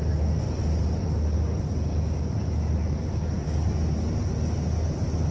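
Indoor skydiving vertical wind tunnel running: a loud, steady roar of its fans and rushing air, heaviest in the low rumble, with a thin high whine held above it.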